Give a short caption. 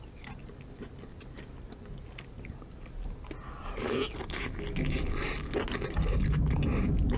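Close-miked eating of lobster tail meat: soft wet clicks as it is handled and dipped in sauce.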